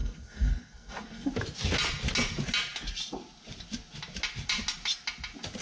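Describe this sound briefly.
Irregular metallic knocks, clunks and scraping as the cylinder head of a Volkswagen Type 1 1500cc engine is rocked and worked loose off its studs and cylinders by hand.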